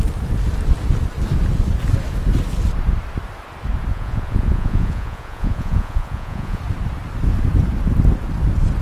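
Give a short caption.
Wind buffeting the microphone.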